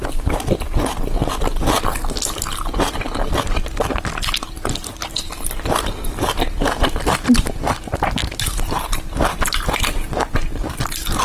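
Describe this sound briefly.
A person biting into and chewing pan-fried dumplings, a steady run of small irregular clicks and crunches from the mouth.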